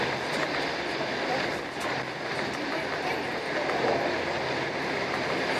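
Steady running noise of a moving passenger train heard from inside the carriage, with a few faint clicks from the track.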